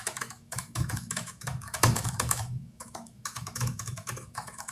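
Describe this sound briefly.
Typing on a Myria MY8311 laptop's chiclet keyboard.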